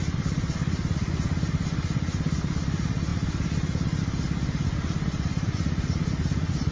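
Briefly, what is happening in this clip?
Motor scooters running slowly along a road: a steady engine hum with road noise.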